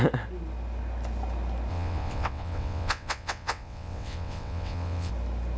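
A steady low hum, with a short loud burst right at the start and a quick run of four sharp clicks about three seconds in.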